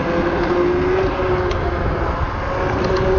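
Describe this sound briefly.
Zero 10x electric scooter's hub motor whining under way, its pitch drifting slowly up and down with speed, over a low rumble of wind on the microphone.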